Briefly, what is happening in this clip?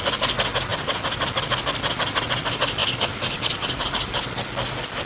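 Domestic cat panting open-mouthed with its tongue out, like a dog.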